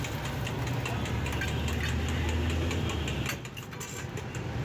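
Metal spatula rapidly tapping and scraping on a flat steel griddle while chopping frying egg, about four strokes a second, over a steady low engine-like rumble. The tapping stops about three and a half seconds in.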